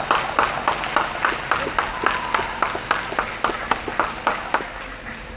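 Steady, evenly spaced hand claps, about three or four a second, applauding the end of a skating program; the clapping stops about four and a half seconds in.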